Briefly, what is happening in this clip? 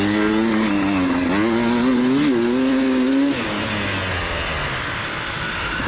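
Beta enduro motorcycle engine heard from on board: a couple of short bursts of throttle.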